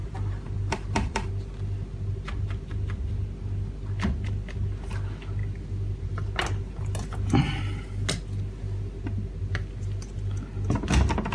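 Paintbrush dabbing and tapping acrylic paint onto a stretched canvas: scattered light clicks, a brief rustle about seven and a half seconds in, and a quicker cluster of taps near the end, over a faint low hum.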